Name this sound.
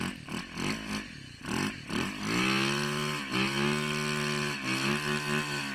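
motorcycle engine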